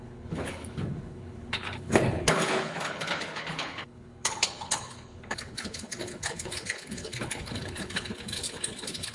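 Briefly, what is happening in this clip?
Irregular metal clunks, taps and scrapes as a steering column is handled and fitted into its floor mount, over a steady low hum.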